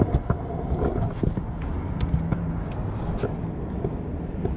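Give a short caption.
Pro scooter wheels rolling over asphalt and concrete, a continuous rumble broken by frequent sharp clicks and knocks.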